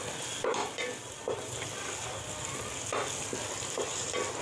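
Wooden spatula stirring semolina halwa in a metal pot, with irregular scrapes and taps against the pot over a faint steady sizzle from the cooking.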